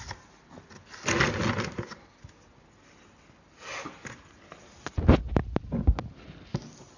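Handling noises: rustling, then a quick run of knocks and clicks from about five seconds in.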